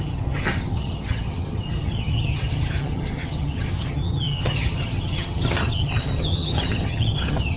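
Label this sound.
birds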